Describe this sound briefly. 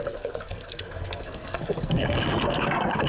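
Underwater scuba breathing through a regulator: a hissing inhalation.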